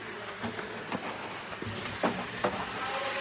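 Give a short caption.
Ice-rink ambience: a steady scraping hiss of skates on the ice, broken by several sharp clacks of hockey sticks and puck.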